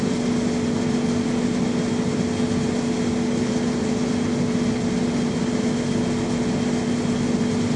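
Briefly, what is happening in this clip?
Steady machinery hum.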